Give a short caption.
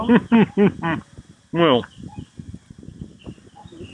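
A few short bursts of speech.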